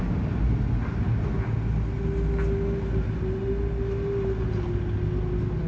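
A motor running: a steady low rumble with a hum held at one pitch from about one and a half seconds in, dipping slightly a little before the end, and a few faint ticks over it.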